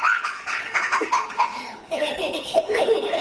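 A toddler laughing over and over in short bursts, cracking himself up.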